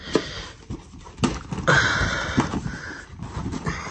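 Stiff 3D-printed plastic insert being worked down into a cardboard game box that it fits tightly: scattered light clicks and knocks, with a short rubbing scrape about two seconds in.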